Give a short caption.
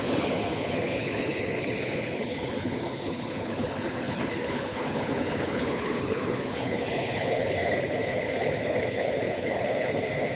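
Waste-oil burner stove running: a steady rushing noise of its battery-powered blower forcing air into the burning old engine oil and vegetable oil.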